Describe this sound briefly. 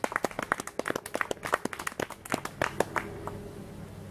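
Small audience clapping.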